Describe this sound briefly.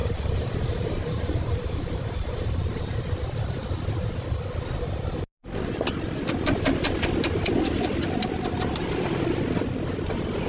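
A steady low rumble.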